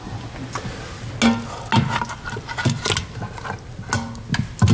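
Plastic ladle scraping and knocking against the stainless steel inner pot of an Instant Pot while scooping out meat and juices. Irregular sharp clicks and knocks, a few with a short metallic ring.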